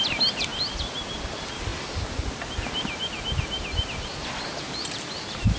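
A small songbird singing three quick phrases of short, high repeated notes, about six notes a second. Soft rustles and a light thump from hands working in the stony ground come near the end.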